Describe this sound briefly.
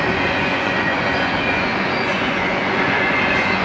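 Double-stack container train's well cars rolling past, steel wheels running on the rails with a loud, steady rumble and clatter.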